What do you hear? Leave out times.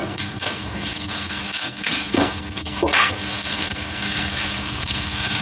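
Scattered light taps and clicks of a phone being handled on a marble tabletop, coming at irregular moments, over a steady low hum.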